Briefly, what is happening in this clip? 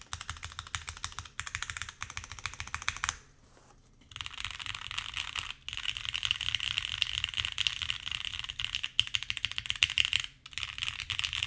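Typing on the Portal custom mechanical keyboard with polished Cherry MX Black linear switches, a full aluminium plate, an O-ring mount and GMK ABS keycaps: a fast, continuous stream of keystrokes.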